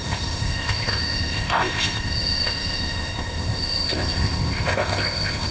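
Bare feet stepping into a shallow stream, splashing twice, about one and a half seconds in and again about four and a half seconds in, over a steady high-pitched hum.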